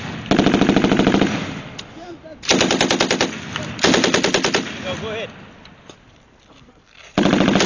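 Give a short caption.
Belt-fed machine guns firing in short bursts.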